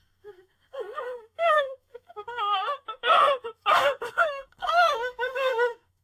fear crying 3
Woman crying in fear, pain & horror
fear, horror, woman-crying